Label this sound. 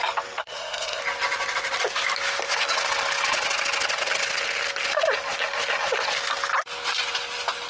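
table saw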